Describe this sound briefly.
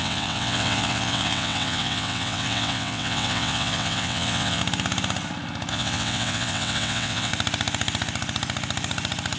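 Two-wheel walking tractor's single-cylinder diesel engine chugging steadily under load as it pulls a disc plow through the soil, with a rapid, even firing beat; a loud sound.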